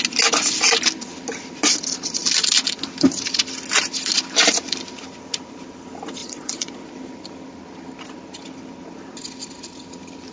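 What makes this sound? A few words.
paper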